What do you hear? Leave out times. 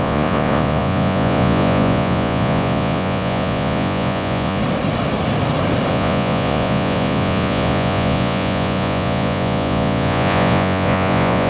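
Ocean surf.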